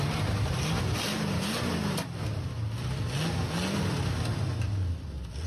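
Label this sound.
car engine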